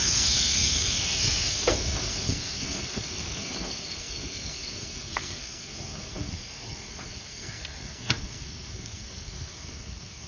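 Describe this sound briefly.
LMS Black Five steam locomotive 44871 and its train passing close by, with loud hissing steam over the low rumble of the wheels on the rails.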